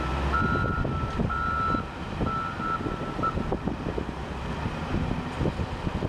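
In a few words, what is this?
wheel loader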